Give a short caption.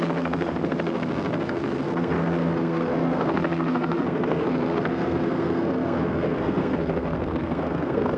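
Light turbine helicopter hovering with a kayak on a sling line beneath it, lifting the load off the ground. Steady engine whine and rotor chop.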